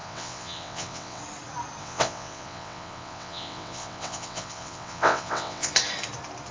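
Key clicks on a Dell Vostro 3550's newly replaced laptop keyboard as it is tested: a single click about two seconds in, then a quick run of keystrokes in the second half.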